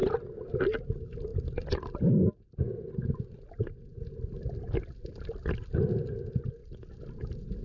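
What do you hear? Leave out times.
Muffled underwater sound: water gurgling and rumbling, with scattered short clicks and knocks throughout.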